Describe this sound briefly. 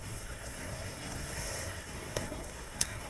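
Mukbang eating sounds close to the microphone: chewing and mouth noises.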